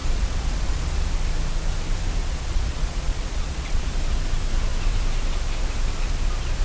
Marloes and St. Brides, UK - european storm petrel ...
Skokholm Island Bird Observatory ... storm petrel calls and purrings ... lots of space between the calls ... open lavalier mics clipped to sandwich box on bag ... calm sunny evening ...